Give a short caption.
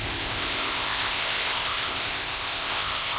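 Pressure washer running, its high-pressure water jet hissing steadily against concrete retaining-wall blocks over a steady low drone from the machine. The hiss wavers slowly in tone as the spray sweeps across the wall.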